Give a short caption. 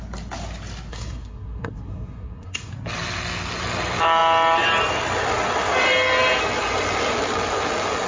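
O gauge model diesel locomotive's onboard sound system.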